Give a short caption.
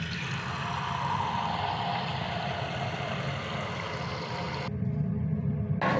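A kitchen tap runs into a small non-stick saucepan at a stainless-steel sink, filling it with water.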